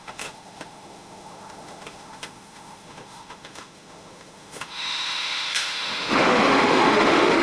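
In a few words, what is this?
blowtorch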